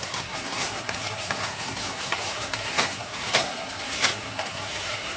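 Masala paste frying in oil on a high flame with a steady sizzle, while a metal spoon stirring it scrapes and clicks irregularly against the metal kadhai.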